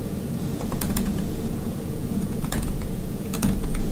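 A handful of faint, irregularly spaced keystrokes on a computer keyboard, typing a short command.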